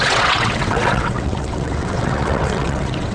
Ouistreham, France - Rocks, Ouistreham, France
Water along the rocks at Ouistreham, France
1 May 2016, 15:30